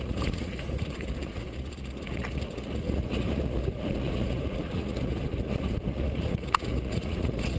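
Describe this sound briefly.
Mountain bike ride heard through a GoPro action camera's microphone: a steady, heavy wind and tyre rumble from riding on dirt and rock singletrack, with scattered sharp clicks.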